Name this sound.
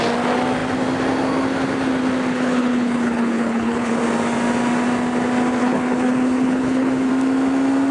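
motorcycle engine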